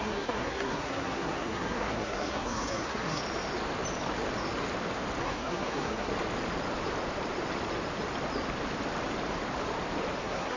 安農溪, 三星鄉大隱村 - Under the bridge
Streams and swallows, Stream after Typhoon, Traffic Sound, Under the bridge
Zoom H6 MS+ Rode NT4